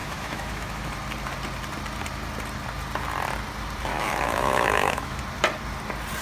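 Concrete mixer truck running steadily with a low hum while wet concrete is poured and spread. Louder bursts of scraping and sliding noise from the wet concrete and shovels come about three and four seconds in and again near the end, with a single sharp knock about five seconds in.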